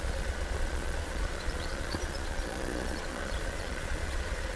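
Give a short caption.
Steady riding noise from a Superpedestrian rental e-scooter in motion: low wind rumble on the microphone and road noise, with a few faint steady high tones.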